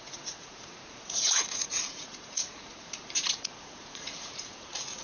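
Foil lid being peeled off a plastic yogurt cup: a brief crinkling tear about one and a half seconds in, then a sharp click and a few lighter clicks and crackles as the thin plastic cup is handled.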